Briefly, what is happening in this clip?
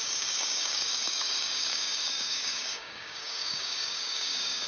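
A gouge cutting into the face of a large laminated wooden platter spinning on a wood lathe.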